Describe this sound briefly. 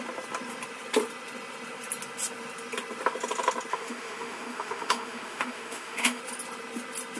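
Scattered light clicks and taps of one-handed bar clamps being fitted and squeezed tight around a glued MDF speaker box, with some handling knocks on the wood.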